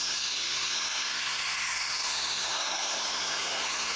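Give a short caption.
Fairchild Swearingen Metro twin turboprop taxiing, its Garrett TPE331 engines giving a steady high whine over a rushing propeller hiss, growing louder as the aircraft comes closer.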